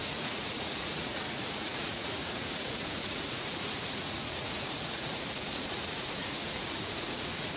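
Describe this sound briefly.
Floodwater rushing and churning through the open spillway gates of an overflowing dam: a steady, unbroken rush of water with no pauses.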